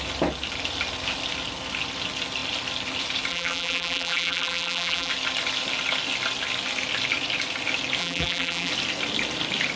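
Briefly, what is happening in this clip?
Meatballs shallow-frying in hot oil.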